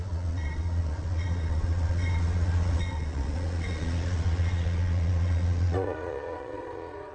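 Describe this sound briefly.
Amtrak passenger train passing close by at speed: a heavy rumble with the wheels clicking regularly over the rail joints.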